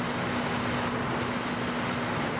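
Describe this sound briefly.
Car driving, heard from inside the cabin: steady road and engine noise with a constant low hum.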